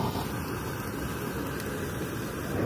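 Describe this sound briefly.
Butane gas torch jetting its flame into a pile of dry leaves and twigs: a loud, steady hissing rush, with the dry brush crackling as it catches.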